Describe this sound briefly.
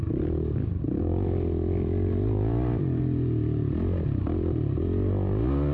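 Yamaha dirt bike engine run hard along a trail.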